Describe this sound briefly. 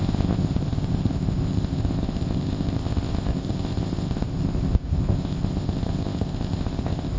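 Gilroy-era Indian motorcycle's V-twin engine running under way, heard from the rider's seat, its note rising and falling with the throttle through the bends.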